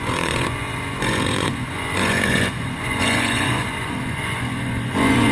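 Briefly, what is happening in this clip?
Motocross dirt bike engine running while riding a dirt trail, heard from the bike's own mounted camera.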